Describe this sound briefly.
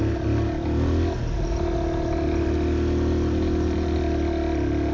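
A 2003 Yamaha XT225's single-cylinder four-stroke engine running while the motorcycle is ridden.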